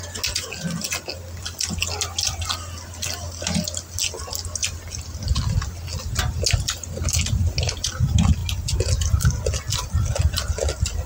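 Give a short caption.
People chewing and eating green papaya salad by hand, with many small, irregular clicks and ticks, some of them fingers picking at a metal tray. A low rumble comes and goes underneath.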